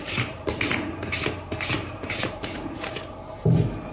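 A deck of fortune-telling cards shuffled in the hands: a string of short swishes about two a second, then a dull thump near the end.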